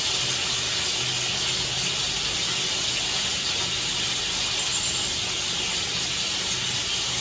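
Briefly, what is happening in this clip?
Water running into a filling bathtub: a steady rushing splash.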